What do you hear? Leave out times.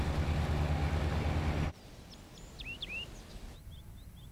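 Steady river-traffic ambience of boats on a wide river, a loud rush over a deep rumble.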